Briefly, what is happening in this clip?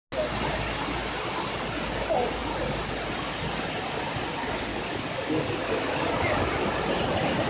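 Prenn waterfall's steady rush of falling water, with faint voices of people nearby.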